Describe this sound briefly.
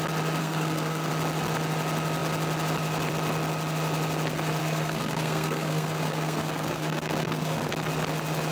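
Small helicopter in flight, heard from inside the cabin: a loud, steady drone of engine and rotor with a deep constant hum and a fainter higher whine above it.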